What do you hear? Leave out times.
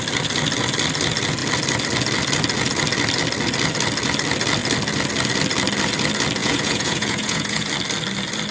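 Model Stirling engine running fast after a repair, its flywheel and linkages making a steady, rapid mechanical clatter.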